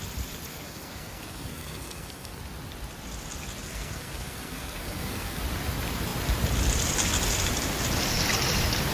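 Wind gusting through trees in autumn leaf, a steady rustling hiss that builds about halfway through into a stronger gust, with low rumbling of wind on the microphone.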